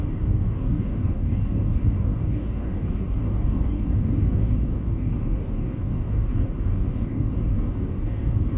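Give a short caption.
Steady low rumble of a moving car, engine and tyre noise heard from inside the cabin while driving at an even speed.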